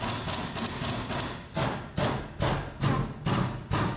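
Pneumatic impact wrench hammering in short repeated bursts, about two a second, on an old seized front suspension bolt that will not come loose.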